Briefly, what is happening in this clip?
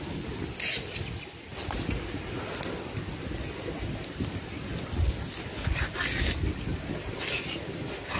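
Raw meat being handled and sliced with a large knife on a stone slab: scattered soft slaps, knocks and knife scrapes against the rock.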